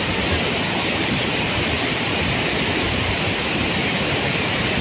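Water rushing and churning down a rocky, stone-walled channel, a steady even rush of white noise.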